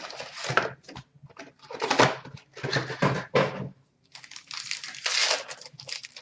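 Wrapped 2016-17 Upper Deck SP Authentic hockey card packs crinkling as they are pulled from their box and handled, in several irregular rustling bursts with short gaps, with tearing as a pack is opened.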